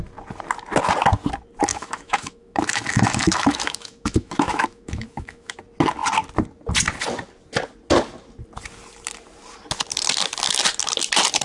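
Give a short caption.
Cardboard hobby box of SP Authentic hockey cards being opened and its foil packs handled, with scattered clicks and rustles.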